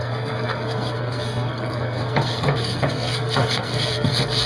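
Scrubbing and rubbing on a greasy wheel hub bearing assembly as it is cleaned, with a few sharp metal clicks in the second half, over a steady low hum.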